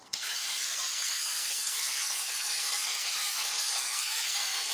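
Makita angle grinder with a thin cut-off disc cutting through steel bar, giving a steady, high hiss of disc on metal. It starts suddenly a moment in.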